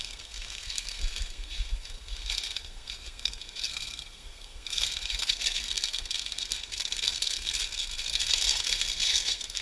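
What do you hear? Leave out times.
Plastic snack bags crinkling and rustling in spells as they are handled while a snack vending machine is being stocked.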